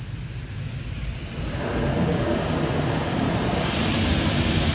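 High-pressure water jets of a WashWorld Razor touch-free automatic car wash spraying the car, heard from inside the cabin as a steady low rush of noise. It grows louder about two seconds in, and a hiss comes in near the end as the spray sweeps closer.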